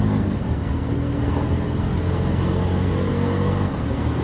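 MUTT Razorback 250 motorcycle engine pulling hard under throttle, its pitch climbing steadily, then falling with a brief dip in level about four seconds in as the rider shifts up a gear.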